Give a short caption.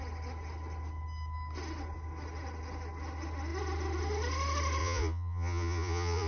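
Electric motor and geartrain whine of a scale RC rock crawler on Redcat Gen7 running gear, rising and falling in pitch with the throttle as it climbs.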